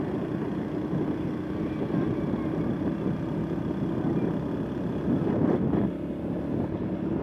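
Steady engine hum and road noise of a moving vehicle, heard from on board, swelling briefly a little before six seconds in.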